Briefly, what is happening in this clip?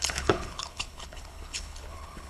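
Close-up chewing and crunching of shrimp and rice, with many small sharp clicks and mouth smacks.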